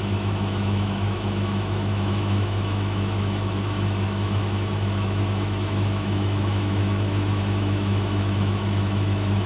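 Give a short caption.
AEG Lavamat 76850 front-loading washing machine working through a rinse, with a steady low motor hum under water noise as the drum turns.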